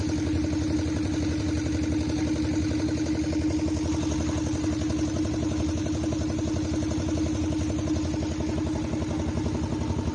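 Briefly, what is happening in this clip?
Engine of a motorised wooden boat running steadily at a constant pitch with a fast, even pulse.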